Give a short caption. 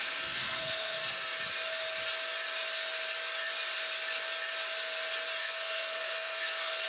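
Cormorant CR600 gas drum coffee roaster running mid-roast, before first crack: the beans rustle and hiss as they tumble in the turning drum over a steady hum from the motor and fan.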